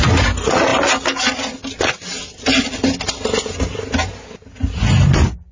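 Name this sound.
cat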